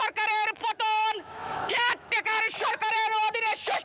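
A man shouting protest slogans in Bengali through a megaphone, in short loud phrases with brief breaks between them.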